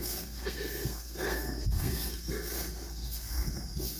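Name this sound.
outdoor ambience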